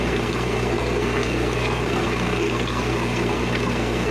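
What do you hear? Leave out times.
Aquarium pump motor humming steadily, with a wash of moving water and a few faint small ticks.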